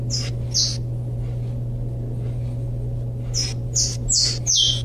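Pen writing large letters on paper, each stroke giving a short high squeak: two strokes near the start, then a quick run of four near the end.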